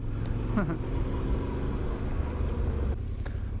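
Yamaha Ténéré 700's parallel-twin engine running at a steady low throttle on a slow off-road track, with wind rushing over the bike-mounted microphone. About three seconds in, the engine note drops and quietens.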